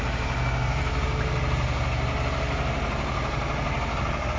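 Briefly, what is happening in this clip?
Iveco Stralis 310 truck's six-cylinder Cursor 8 diesel engine running at low speed while it is driven and manoeuvred.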